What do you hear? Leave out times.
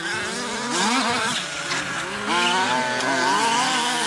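Small two-stroke petrol engines of 1/5-scale Losi 5ive-type RC trucks, revving up and down repeatedly as the trucks are driven hard on a dirt track; more than one engine is heard at once.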